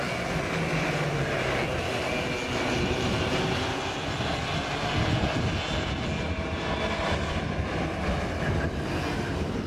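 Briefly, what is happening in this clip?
A pack of Raket two-stroke racing kart engines buzzing as the karts race past, several engine notes rising and falling together.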